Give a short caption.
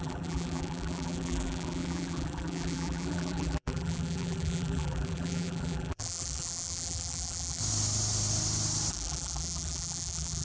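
Steady low mechanical hum made of several held tones, engine-like.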